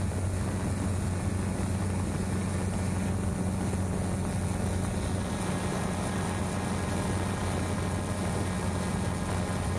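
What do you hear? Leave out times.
XK Detect X380 quadcopter's motors and propellers running in flight, a loud steady hum as picked up by the camera mounted under it, with a rushing of air.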